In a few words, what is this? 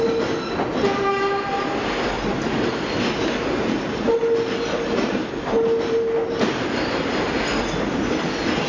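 subway train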